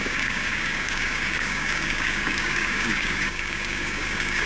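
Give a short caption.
Underwater ambient noise of the sea heard through a camera housing.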